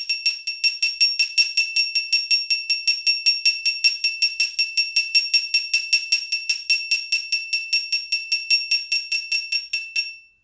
Sound effects > Other
Glass applause 3
Tascam, indoor, wine-glass, XY, solo-crowd, NT5, individual, glass, Rode, stemware, applause, FR-AV2, person, single, clinging